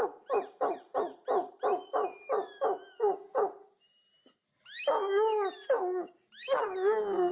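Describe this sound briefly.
Irish wolfhound howling ('singing').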